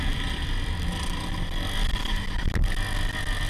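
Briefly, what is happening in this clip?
Sport quad's engine running hard through a helmet camera's microphone.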